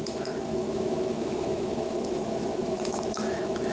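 A few faint clicks and handling noises as a button on a handheld Power-Z KM003C USB-C tester is pressed to step back through its menu. A steady low hum runs underneath.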